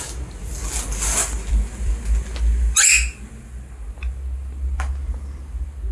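Cockatiel giving one loud, sharp chirp that sweeps quickly downward in pitch about two and a half seconds in, followed by three short, faint chirps. Faint rustling comes before the loud call.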